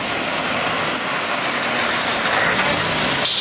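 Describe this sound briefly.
Diesel engines of Scania tractor units running as the lorries pull away.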